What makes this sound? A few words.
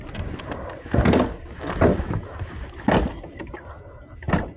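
motorcycle side stand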